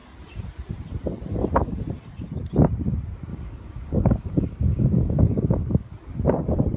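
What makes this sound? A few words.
wind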